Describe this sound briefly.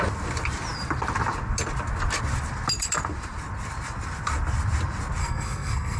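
A socket ratchet clicking in short runs and metal tools clinking against the car's underside while the gearbox-to-subframe bolt is worked loose.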